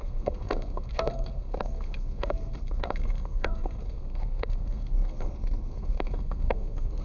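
A car rolls slowly over a rough gravel road with a steady low rumble from the tyres and engine. Irregular sharp knocks and rattles come from the car's body and loose items as it bumps along, about one or two a second, some with a short metallic ring.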